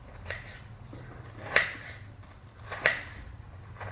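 Knife cutting fruit into small pieces, the blade knocking against the plate in a few short, sharp clicks, the two loudest about a second apart past the middle.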